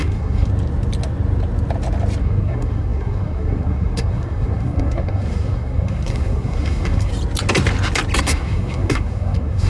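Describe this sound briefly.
Steady low hum of a parked car with its engine running, heard from inside the cabin.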